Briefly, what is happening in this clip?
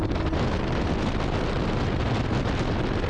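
Porsche 718 GT4's 4.0-litre flat-six engine pulling hard on track, heard from inside the cabin under heavy wind and road noise. Its pitch climbs several times as it revs through the gears, with a quick drop at each shift.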